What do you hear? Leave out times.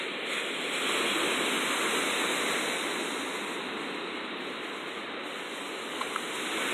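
Sea surf washing onto the beach.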